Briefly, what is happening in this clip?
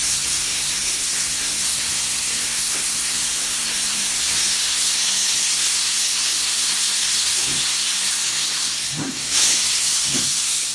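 Steam locomotive hissing steadily as steam blows off.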